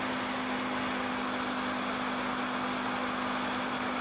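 Steady machine hum: a constant low tone over an even hiss, with no breaks or changes.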